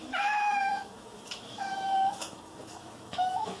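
Small dog whining three times, each a high, short whine of about half a second, while it receives subcutaneous fluids under the skin.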